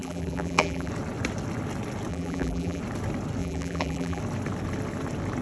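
Pork ribs bubbling and sizzling in a little water in a pan, a steady simmer. A wooden spoon stirring the meat knocks against the pan a few times, loudest about half a second in.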